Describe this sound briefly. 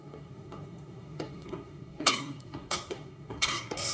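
A metal spoon stirring thick cooked khichdi in a steel pressure cooker.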